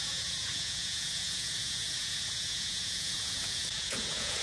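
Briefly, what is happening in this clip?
Steady, high-pitched chorus of forest insects, crickets or cicadas.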